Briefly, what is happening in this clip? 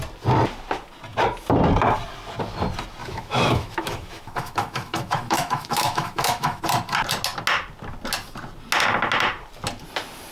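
Wood being worked by hand: irregular wooden knocks with scraping, rasping strokes between them.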